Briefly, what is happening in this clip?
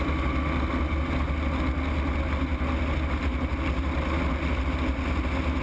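Ultralight aircraft's engine and propeller running steadily and loudly close to the microphone during the takeoff roll, with a constant drone and no change in pitch.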